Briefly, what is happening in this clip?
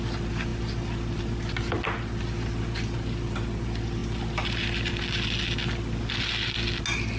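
Spinach and tomatoes sizzling in a nonstick frying pan as a plastic slotted spatula stirs them.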